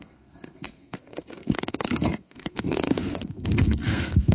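Handling noise close to the microphone as the recording phone is moved and set down: three stretches of rubbing and scraping with sharp clicks, ending in a few heavier knocks, the loudest near the end.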